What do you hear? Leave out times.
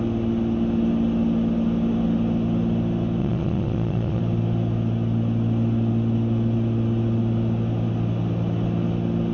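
Twin-engine Cessna 310Q in level cruise, heard from inside the cockpit: both piston engines and propellers droning in a steady, even low hum.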